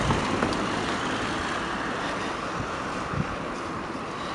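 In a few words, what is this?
traffic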